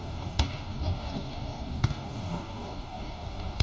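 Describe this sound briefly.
A volleyball being struck by players' hands and forearms during a rally.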